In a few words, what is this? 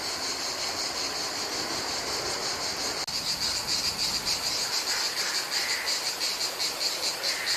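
insects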